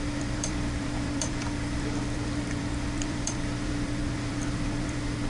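Four faint computer mouse clicks, spaced irregularly, over a steady low electrical hum.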